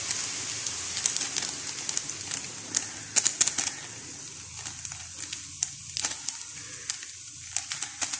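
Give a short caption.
Pan of seasoned water at a rolling boil, frothing and bubbling with a steady hiss and many small crackling pops.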